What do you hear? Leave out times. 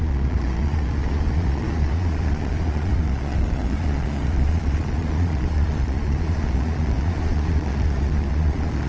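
Steady rush of water discharging from a reservoir outlet and churning into the pool below, heaviest in a deep rumble.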